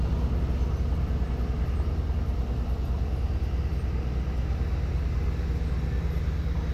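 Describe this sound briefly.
Heavy earthmoving machine's diesel engine running steadily, a loud deep drone that holds constant.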